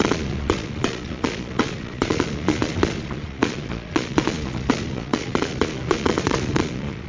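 Aerial fireworks bursting overhead: a rapid, irregular string of sharp bangs, several a second, that stops about a second before the end.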